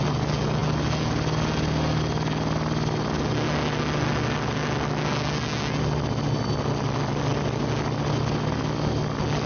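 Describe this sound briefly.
F450 quadcopter's brushless motors and propellers running steadily in flight, heard from a camera strapped to the frame: a loud, even propeller hum with a thin, constant high whine above it.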